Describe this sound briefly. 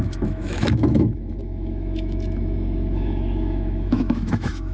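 Bucket truck engine running steadily, with scattered metal clicks and clanks as a come-along and line rigging hardware are released and handled.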